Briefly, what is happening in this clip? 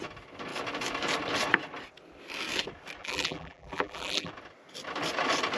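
Chef's knife cutting raw sweet potato and broccoli on a wooden cutting board: a run of irregular slicing strokes, several ending in a sharp knock of the blade on the board.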